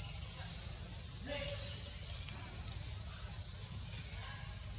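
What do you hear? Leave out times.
Insects buzzing in a steady, high-pitched chorus over a low rumble.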